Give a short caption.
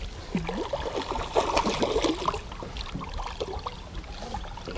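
Hooked largemouth bass thrashing and splashing at the water's surface.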